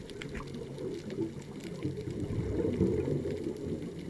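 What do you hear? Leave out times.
Scuba regulator exhaust bubbles heard underwater.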